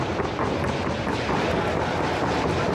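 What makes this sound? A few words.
horse hooves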